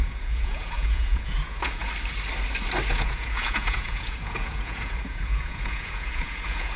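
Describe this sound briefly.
Water rushing along the hull of an International Canoe sailing dinghy under way, over a steady low rumble of wind on the microphone.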